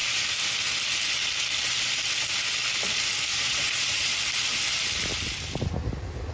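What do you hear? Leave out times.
Chicken fajitas (chicken strips, onions and bell peppers) sizzling steadily on a hot flat griddle as a spatula stirs them, with a few faint ticks of the spatula.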